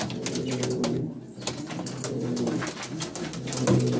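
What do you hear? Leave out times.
Pouter pigeons cooing in a small cage, with low, repeated coos from the crop-inflated birds. A few sharp taps come through.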